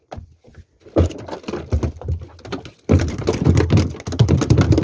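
A freshly caught dorado (mahi-mahi) thrashing on the floor of a small boat, its body and tail beating in a rapid drumming of slaps and knocks. The drumming starts about a second in and grows louder and faster about three seconds in.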